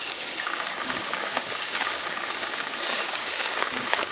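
Angora goats nosing through and chewing dry hay: a steady rustling with scattered small crunches and clicks.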